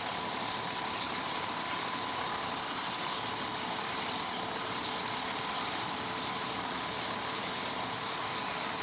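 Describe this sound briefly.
Mil Mi-24P helicopter's twin Isotov TV3-117 turboshaft engines and main rotor running on the ground: a steady turbine whine over the rush of the turning rotor, the whine creeping slightly higher in pitch.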